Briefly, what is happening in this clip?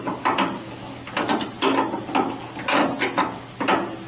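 Tongue-and-groove pliers clicking and scraping on the metal nut of a tractor key switch as it is tightened.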